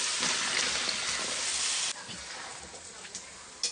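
Sliced potatoes and banana stem dropped into hot oil in a wok, sizzling loudly. About halfway through the sizzle drops suddenly to a quieter, steady frying, with a sharp clink near the end.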